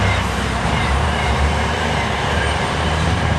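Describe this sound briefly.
Diesel engines of a Caterpillar 345B L excavator and Cat articulated dump trucks running.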